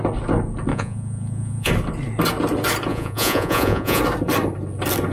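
Hand socket ratchet clicking as a 12 mm bolt on the hood is turned. A few scattered clicks come first, then steady, rapid ratcheting from about two seconds in.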